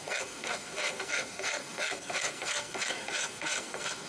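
Steel card scraper drawn in short strokes over the old wooden handle of a Disston handsaw, about three scraping strokes a second, taking off grime and worn lacquer.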